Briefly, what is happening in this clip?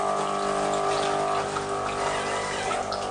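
Melitta CI Touch bean-to-cup coffee machine running its Easy Cleaning rinse of the milk system.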